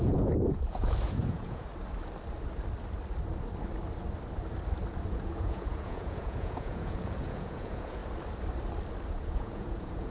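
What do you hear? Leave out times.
Wind buffeting the microphone of a camera mounted on a windsurf board, with water lapping and splashing against the board as it sails slowly in light wind.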